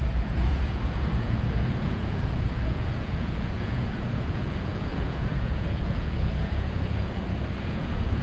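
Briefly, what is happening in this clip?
Steady low rumble of city traffic.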